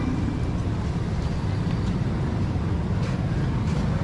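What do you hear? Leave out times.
Street traffic: a steady low rumble of cars and motorcycles, with one engine passing close.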